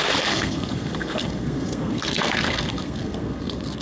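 A hooked redfish thrashing and splashing at the water's surface: a loud splash at the start and a shorter flurry about two seconds in, over the soft lapping of shallow water.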